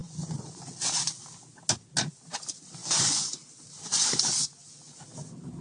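Car cabin noise while driving: a low engine and road drone, broken by three short, loud hisses and a quick run of clicks in the middle.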